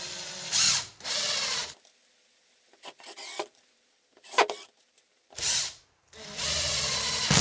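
Makita 18V cordless impact driver driving screws through a 3D-printed tenon into the end of a piece of timber. It runs in several short bursts, its pitch rising as it spins up, with a few short clicks between.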